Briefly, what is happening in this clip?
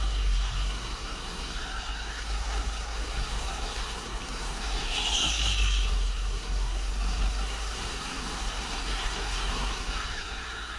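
Go-kart's small petrol engine running under load from the driver's seat, its revs rising and falling again and again as it accelerates and lifts off through the track's corners, over a deep steady rumble. A few short, high tyre squeals cut in at separate moments.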